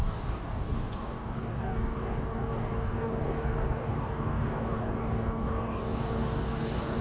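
Outdoor harbour ambience: a low rumble, with the steady drone of a distant engine coming in about one and a half seconds in and holding, fading near the end.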